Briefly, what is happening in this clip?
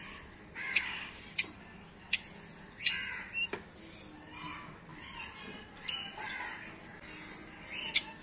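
Small pet parrots calling: short, sharp, high chirps at irregular intervals, about a dozen in all, mixed with harsher rasping squawks.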